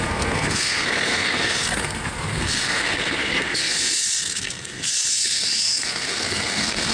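Airflow buffeting the camera's microphone during a descent under an open parachute canopy: a rushing, crackling wind noise that eases for a moment about three and a half seconds in.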